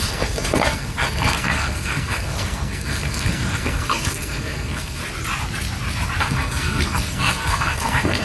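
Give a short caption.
Three dogs play-fighting, with dog sounds and scuffles scattered throughout.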